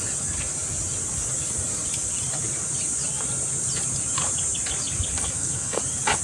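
Steady high-pitched drone of insects, with a few scattered light clicks and ticks, mostly in the second half.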